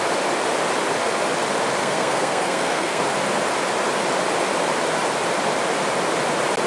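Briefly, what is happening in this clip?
Fast mountain river rushing over boulders through a whitewater riffle: a steady, even rush of water.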